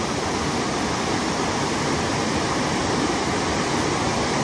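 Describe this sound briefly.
Fast-flowing stream rushing over a small cascade and rocks, a steady rushing of water.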